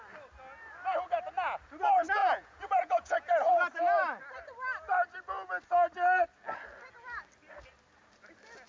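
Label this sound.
crawling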